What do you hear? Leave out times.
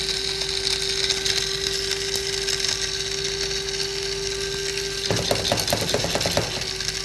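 Small electric blade spice grinder running steadily with a high motor hum over the rattle of whole spices (coriander seed, cumin, black pepper, cloves, black cardamom) being coarsely ground.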